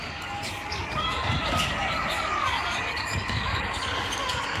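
Netball court sounds: players' trainers thudding and squeaking on the wooden floor, with faint players' calls.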